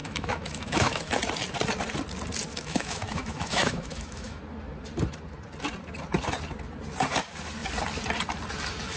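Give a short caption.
A trading-card pack being opened and its cards handled: intermittent rustling and crinkling of the wrapper and cards, with scattered sharp clicks.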